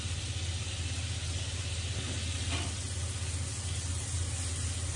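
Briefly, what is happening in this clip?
Persimmon slices sizzling in a frying pan as splashed-in white wine bubbles around them: a steady sizzle with a dozen or so short sharp clicks scattered through it. A low steady hum runs underneath.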